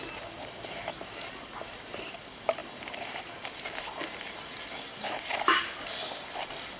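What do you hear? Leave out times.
Wooden dal masher churning soft-boiled lentils in a pot.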